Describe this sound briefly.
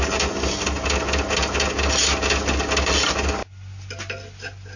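Bench drill press motor running while the bit drills a forged steel ring.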